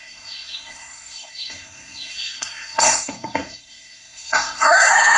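A rooster crowing once, a loud drawn-out call lasting about a second and a half near the end. It follows a sharp sudden sound about three seconds in, and there are faint bird chirps before it.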